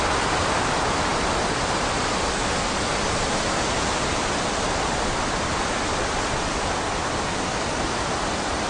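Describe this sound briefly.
Forest ambience.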